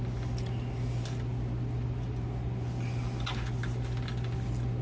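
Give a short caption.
Steady low hum, with a few light clicks and taps as hooks and fishing line are handled in a plastic bucket.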